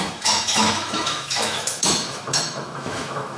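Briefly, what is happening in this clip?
Clinks and knocks of metal gear being handled at a cable weight machine.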